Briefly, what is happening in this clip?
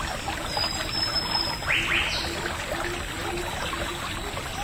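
Steady sound of running water, like a trickling stream, with a few brief high-pitched sounds scattered through it.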